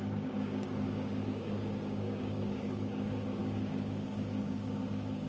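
Motor yacht's engines running steadily under way, a low even drone.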